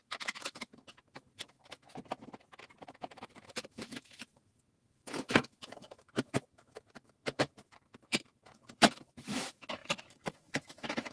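Plastic dashboard air-vent panel of a Toyota 4Runner being rocked back and forth and pulled free of its clips, then handled: irregular light clicks, scrapes and rattles of plastic, with sharper clicks about five and eight and a half seconds in.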